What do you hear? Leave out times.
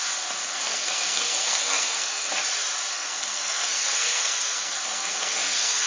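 Corded electric drill boring into a wooden plank.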